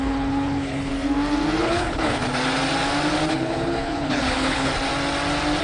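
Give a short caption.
Porsche 911s with twin-turbo flat-six engines, a tuned 992 Carrera 4S and a 991 Turbo S, accelerating flat out in a 30–140 mph roll race. The engine note climbs and drops back with each quick dual-clutch upshift.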